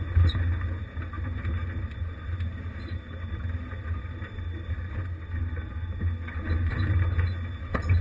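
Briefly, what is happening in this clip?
1988 Jeep Wrangler YJ crawling over a rocky trail: a steady low engine and drivetrain rumble with scattered knocks and rattles as the tires climb over loose rock.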